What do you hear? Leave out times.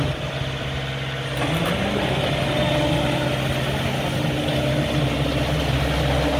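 JCB 86C-1 midi excavator's diesel engine running steadily.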